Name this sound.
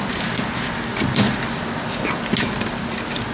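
putty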